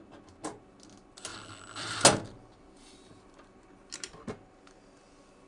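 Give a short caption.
Cordless drill tightening a ground screw into the sheet-metal back panel of an air handler's control compartment.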